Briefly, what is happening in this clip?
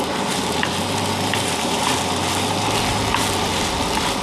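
Shrimp and fried rice sizzling steadily in a nonstick skillet on a propane camp stove, with a wooden spatula clicking and scraping against the pan as it is stirred.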